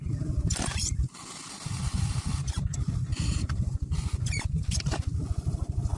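Electric potter's wheel running with a low, fast rumble, over scratchy scraping and clicks from fingers working the rim of a leather-hard clay jar. The rumble drops out briefly about a second in.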